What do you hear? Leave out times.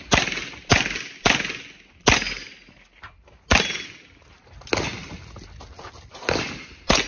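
Handgun shots fired in quick strings and pairs, dozens in all, with short pauses between groups as the shooter moves between positions on an IPSC course of fire.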